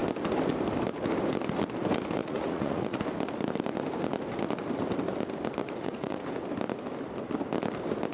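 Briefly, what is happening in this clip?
Fireworks display.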